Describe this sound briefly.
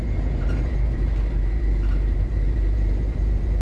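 A bus heard from inside as it drives along: the engine runs steadily.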